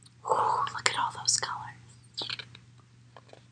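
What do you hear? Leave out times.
Pages of a large picture book being opened, turned and handled: soft paper rustles and riffles in several short bursts.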